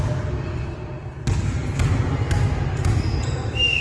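Volleyball being hit and bouncing on a hard sports-hall floor: a few sharp echoing thuds, about four in all, over the booming hum of a large gym. A thin steady high tone comes in near the end.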